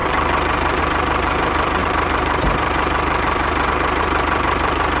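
An engine idling steadily with a fast, even knocking rhythm, like a tractor engine at idle; it starts and cuts off abruptly. A single sharp click comes about two and a half seconds in.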